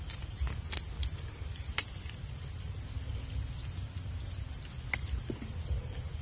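Outdoor ambience: a steady high-pitched insect drone over a low rumble, with a few faint sharp clicks about one and a half and four and a half seconds in.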